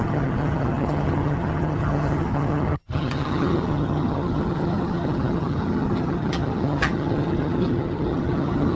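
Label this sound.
vehicle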